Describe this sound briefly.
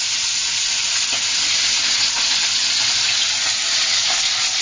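Turmeric-coated fish shallow-frying in hot mustard oil in a steel kadai.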